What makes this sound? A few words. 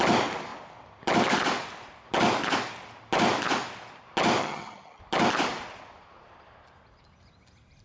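handgun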